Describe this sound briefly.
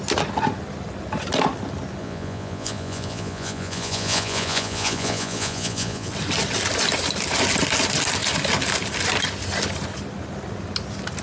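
Rummaging through craft tools and supplies on a table.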